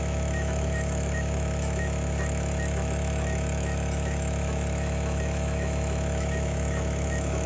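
DJI agricultural spray drone's rotors running in flight over a cornfield: a steady, even hum with several held tones and a strong low drone.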